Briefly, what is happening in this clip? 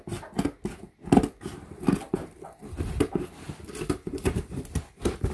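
Scissors cutting through plastic packing tape on a cardboard box.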